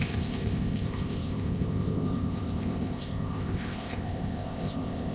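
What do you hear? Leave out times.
Outdoor backyard ambience: a low rumble of wind on the microphone under a steady machine hum, with small birds chirping now and then.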